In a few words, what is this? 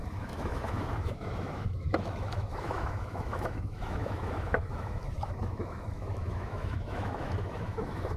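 wind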